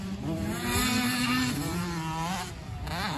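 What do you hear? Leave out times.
Several 125cc two-stroke motocross bikes revving hard around the track, their overlapping engine notes rising and falling with each throttle blip and jump.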